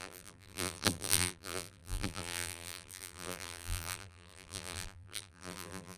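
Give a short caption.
Plastic bags holding plastic model-kit sprues crinkling and rustling as they are handled, along with the rustle of the paper instruction sheets being leafed through, and many small sharp clicks and knocks.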